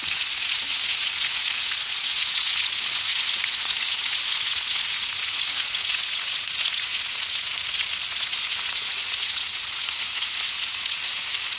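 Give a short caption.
Conecuh smoked sausages sizzling steadily in a cast iron skillet over a campfire, a dense hiss flecked with fine crackling.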